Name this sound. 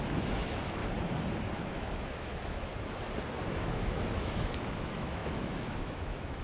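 ocean waves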